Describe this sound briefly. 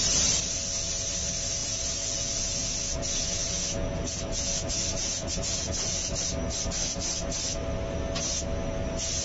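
Air spray gun hissing as it lays silver basecoat.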